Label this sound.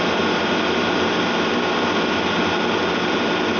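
tractor engine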